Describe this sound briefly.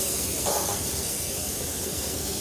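Background noise.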